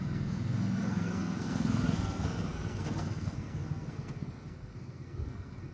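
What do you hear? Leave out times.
A motor vehicle passing by.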